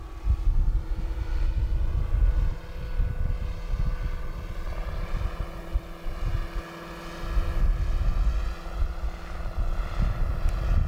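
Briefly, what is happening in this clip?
Large-scale radio-controlled Huey helicopter model flying: a steady whine from its drive and rotors with a low, uneven rumble underneath.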